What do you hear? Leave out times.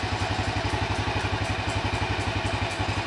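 SYM Bonus X underbone motorcycle's single-cylinder four-stroke engine idling steadily, with a rapid, even beat.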